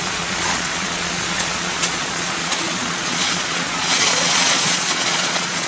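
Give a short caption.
Steady rush of water splashing into the concrete fish ponds.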